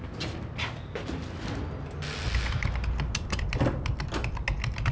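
Fast typing on a computer keyboard, a quick run of key clicks that starts about halfway in. Before it come a few scattered knocks and a brief hiss.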